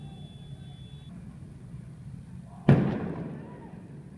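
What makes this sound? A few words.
fireworks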